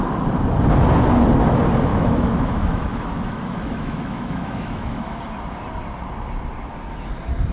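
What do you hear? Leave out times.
Outdoor road ambience: a steady rumble of traffic.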